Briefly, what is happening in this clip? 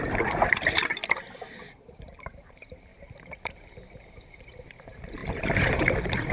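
Scuba regulator exhaust underwater.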